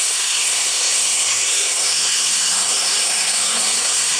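Angle grinder with a thin cutting wheel slicing through a rusted control-arm bolt and its bushing barrel: a steady, loud grinding hiss, with the motor's whine sagging slowly as the wheel bites under load.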